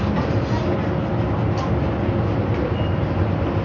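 Steady roar of commercial gas stove burners running under the pans, with a faint steady hum beneath it. A single light click about one and a half seconds in.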